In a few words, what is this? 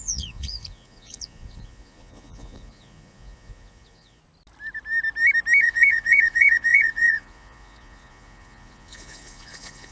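lapwing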